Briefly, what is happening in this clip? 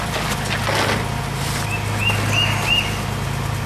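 Small computer fan running with a steady low hum.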